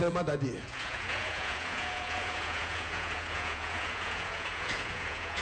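Church congregation applauding for about five seconds, starting right after a short shout from the preacher, over a steady low hum.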